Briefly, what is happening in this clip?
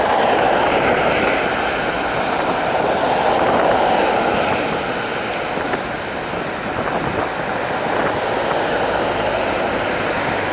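Traffic passing close to a moving bicycle, over a steady rush of wind on the microphone. Each passing vehicle comes and goes as a swell of tyre and engine noise.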